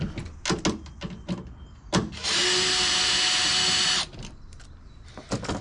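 Porter-Cable 20V cordless drill spinning a socket for almost two seconds to back out a taillight mounting bolt. Clicks and knocks of the tool and bit being handled come before and after it.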